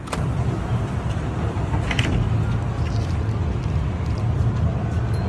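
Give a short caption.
Steady low rumble of outdoor street background noise, with no clear tone.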